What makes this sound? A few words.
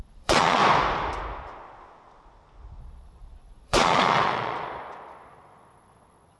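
pistol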